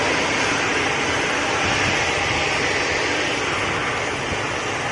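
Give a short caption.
Steady rushing hiss of an automatic railway coach washing plant: water sprays and rotating brushes working on the coaches of a passenger train rolling slowly through.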